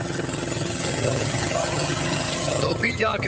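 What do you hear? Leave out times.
An engine running steadily at an even pitch close by.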